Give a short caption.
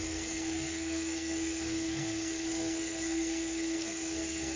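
Vacuum cleaner running steadily while cleaning a car's interior: an even motor hum with a high airflow hiss.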